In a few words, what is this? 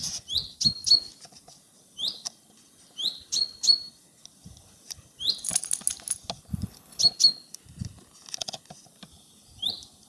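bird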